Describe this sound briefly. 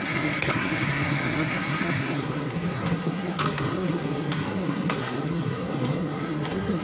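Diced potatoes, carrots and meat sizzling in a wok as a spatula stirs them, with scattered light clicks of the spatula against the pan over a steady low hum.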